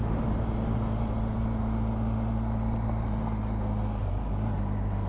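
Benelli TRK 502X's parallel-twin engine running steadily under load as the motorcycle climbs a gravel road, with a steady rush of wind and road noise; the engine note shifts about four seconds in.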